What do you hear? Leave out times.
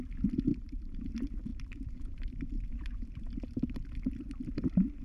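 Muffled underwater sound picked up by a camera held below the surface: a steady low water rumble with gurgling swells and occasional sharp knocks.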